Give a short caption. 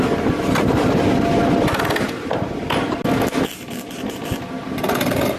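Sheet-metal car body panels clanking and tapping as they are handled and clamped with locking pliers: scattered sharp metal knocks.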